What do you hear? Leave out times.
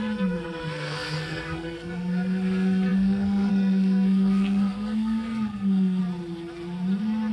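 Honey bees buzzing in flight close to the microphone at the hive entrance: a steady hum whose pitch wavers up and down as bees come and go.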